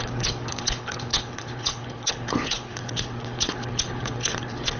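Empty disposable lighter's flint wheel being flicked again and again with the thumb: a sharp click about twice a second, around a dozen strikes, stopping shortly before the end. The lighter is out of fuel, so the strikes throw sparks without lighting.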